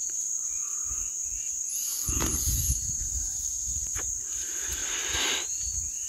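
Steady high-pitched chorus of crickets, with low rumbling on the microphone from a little over two seconds in.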